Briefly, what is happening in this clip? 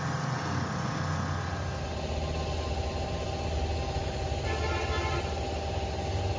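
Air compressor running steadily, feeding a spray gun.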